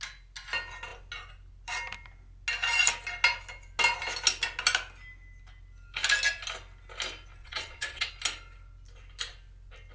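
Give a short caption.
Steel bolts, washers and pulley hardware clinking and rattling in short scattered bursts as they are handled and fitted onto a steel bracket by hand.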